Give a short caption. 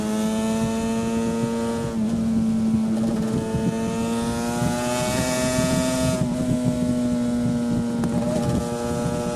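A 1984 Yamaha RD500's 499 cc liquid-cooled V4 two-stroke engine running under load at highway speed, heard from the rider's seat. The engine pitch climbs slowly and dips briefly several times.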